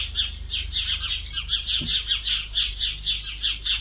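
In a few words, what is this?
songbird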